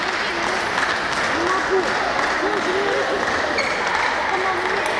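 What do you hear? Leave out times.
Table tennis ball clicking off the paddles and the table in rallies.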